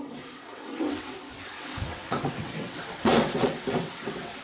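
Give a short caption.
A person walking into the room and up to the phone, with knocks and handling noise over a steady rushing hiss.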